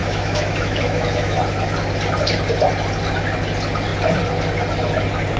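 Aquarium aeration: a stream of air bubbles from an airline tube rising to the water surface, a steady trickling bubble noise with small pops, over a steady low hum.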